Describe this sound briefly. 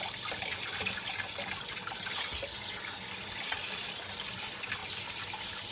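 Kitchen tap running steadily into a stainless steel pot in the sink as blanched pork bones are rinsed under the stream by hand.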